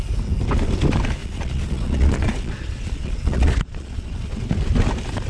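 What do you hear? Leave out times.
Mountain bike descending a leaf-covered dirt trail: tyres rolling over dry leaves and dirt, with sharp knocks and rattles from the bike over bumps. A heavy low rumble of wind buffets the microphone throughout.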